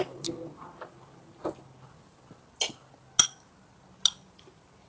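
Chopsticks and a ladle clinking against a ceramic bowl and a frying pan as hot pot food is picked out. About eight sharp, irregular clinks, the loudest a little past the middle.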